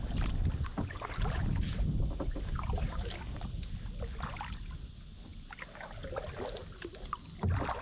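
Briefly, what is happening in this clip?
Kayak paddling.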